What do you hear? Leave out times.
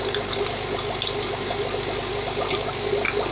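Aquarium filter running: a steady trickle and splash of water, with scattered faint clicks.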